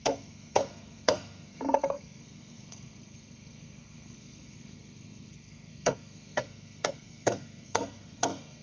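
Hammer striking timber: three blows about half a second apart, a short cluster of knocks about one and a half seconds in, then a pause before a run of eight blows at about two a second.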